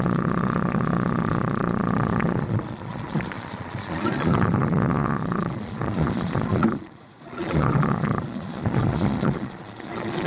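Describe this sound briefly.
Motor vehicle engines running in stopped traffic.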